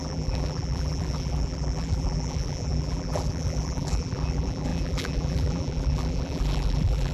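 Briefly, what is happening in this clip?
Insects trilling outdoors in the evening: one high, steady, unbroken note over a low background rumble.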